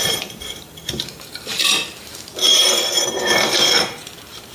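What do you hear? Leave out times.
Pieces of steel being set down and shifted on a metal workbench under a magnetic drill's base: scattered metallic clinks, scrapes and knocks.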